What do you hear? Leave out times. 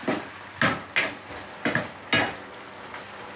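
Chopped onion, celery and carrot sizzling in a frying pan while a spatula stirs them.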